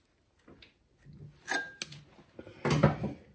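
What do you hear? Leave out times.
Intermittent clicks, knocks and clatter of hand tools and metal parts being handled during hands-on repair work.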